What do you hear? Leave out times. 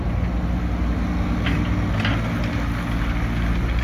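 Stag SE26-Z mini excavator's Kubota 25 hp diesel engine running steadily while the boom and bucket are worked.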